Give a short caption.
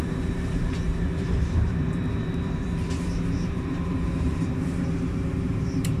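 Alstom Citadis 402 tram running along street track, a steady low rumble heard from the driver's cab.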